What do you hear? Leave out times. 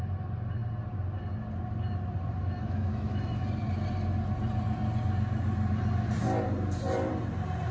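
Norfolk Southern freight train's diesel locomotives approaching, their low engine rumble growing steadily louder until they draw level.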